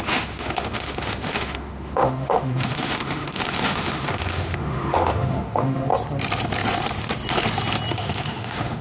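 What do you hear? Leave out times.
Foil snack packet crinkling and dry, crisp mathri crackers being tipped out and shuffled on a paper plate, in scattered clusters of short clicks and knocks. A low steady hum runs underneath.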